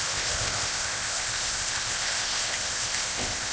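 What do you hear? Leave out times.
Food sizzling steadily on a Blackstone flat-top griddle.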